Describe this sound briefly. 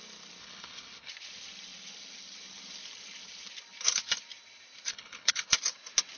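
Abrasive strip pulled back and forth around a wooden birch-burl knife handle, a high rasping hiss in uneven stretches with short gaps and a few sharp clicks.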